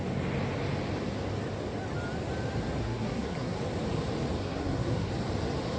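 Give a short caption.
Ocean surf on a sandy beach.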